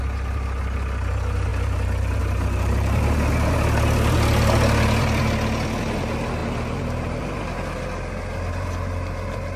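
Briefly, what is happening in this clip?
JCB 3DX backhoe loader's diesel engine running steadily as the machine drives with its front bucket raised.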